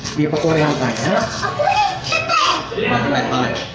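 Toddlers' voices babbling and calling out in high, sliding tones, with some quieter talk around them.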